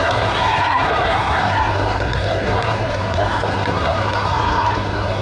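Many voices shouting and cheering over one another as a football goal is celebrated, with a few sharp claps and a steady low hum underneath.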